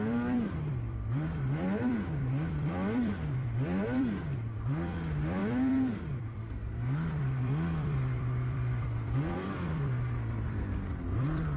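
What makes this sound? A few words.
snowmobile engine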